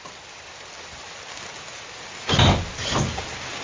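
A single solid clunk of a latch on a 2019 Porsche 911 GT2 RS about two and a half seconds in, followed by a fainter knock about half a second later, as the car is opened to pop its front hood.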